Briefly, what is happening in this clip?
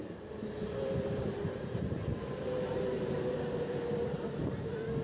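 MEMU electric passenger train running along the track, heard from on board.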